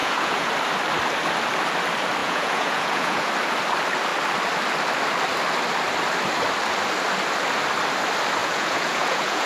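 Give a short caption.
Shallow river running over a pebble bed, a steady even rush of water.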